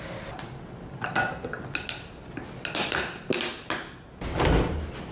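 A run of sharp clicks and knocks, then a louder dull thump with a rustle about four seconds in, as laundry is handled at a front-loading dryer.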